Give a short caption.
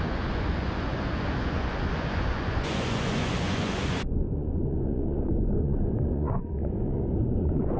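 Loud, steady rush of a steep whitewater rapid and drop, heard close up at the water's edge and from a kayak in the current.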